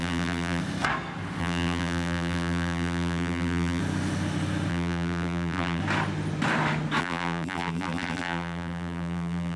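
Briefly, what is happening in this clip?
Caterpillar hydraulic excavator's diesel engine running steadily while its bucket works through demolition debris, with scattered crashes and clanks of metal and rubble.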